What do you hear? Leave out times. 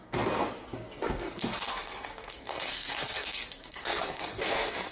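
Foil trading-card pack wrappers crinkling and tearing as packs are opened by hand, with the cards inside being handled: a dense, irregular run of sharp crackles and snaps.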